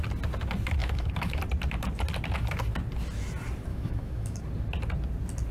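Computer keyboard typing: a quick run of key clicks for about two and a half seconds, then a single click near the end, over a steady low hum.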